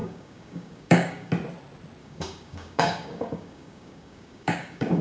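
Sharp metallic clicks and clinks of a socket and click-type torque wrench on the bolts of a new mower-deck spindle being torqued down, about six in all, in pairs, the loudest about half a second in.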